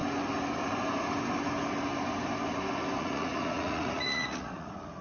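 Eufy robot vacuum running over carpet with a steady whirring hum. About four seconds in it gives a short beep, then its motor starts to wind down, the hum dropping away and a tone falling slowly in pitch.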